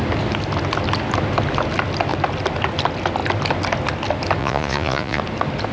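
A metal ladle clinking against a wok in quick, irregular strikes, several a second, over the steady low noise of the wok burner.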